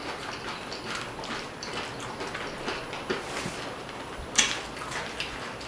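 Tortilla-chip nachos being pulled apart by hand and chewed: a scattered run of small crisp crackles and clicks, with one sharper snap a little past the middle.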